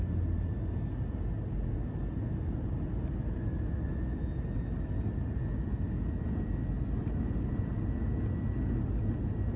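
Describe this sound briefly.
Steady cabin noise inside an Airbus A319 airliner in flight.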